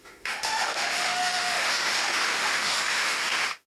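Audience applauding, starting about half a second in, with one held cheer soon after it begins; the applause cuts off suddenly near the end.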